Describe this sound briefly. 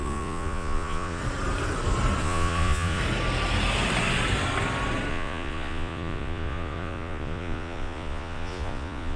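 City street traffic.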